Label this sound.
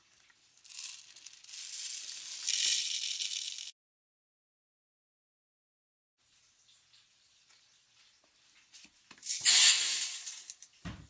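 pouring beads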